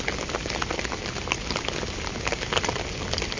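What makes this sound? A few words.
rain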